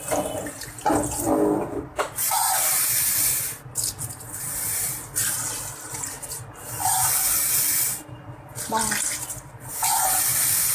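Kitchen tap running into a plastic cup in about four stretches of a second or two each. Between the fills, water is tipped and splashes into a stainless steel sink.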